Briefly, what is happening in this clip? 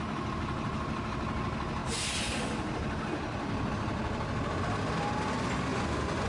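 Autocar rear-loader garbage truck with a Heil body running at the curb while a recycling cart is emptied into the rear hopper.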